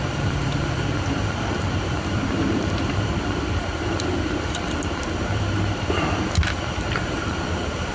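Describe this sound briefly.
Small resin castings and a flexible silicone mold being handled by hand.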